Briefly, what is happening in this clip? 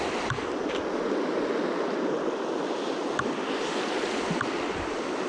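River water rushing steadily over a gravel riffle.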